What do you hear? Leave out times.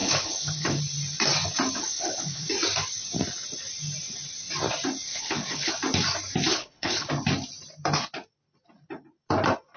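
A metal spatula scraping and knocking against an aluminium kadai, in many short strokes, as rice flour is stirred into hot water to cook it into dough.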